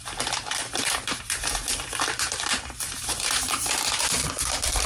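Crinkling of a black plastic bait pouch being handled and turned over in the hands: a dense run of irregular crackles.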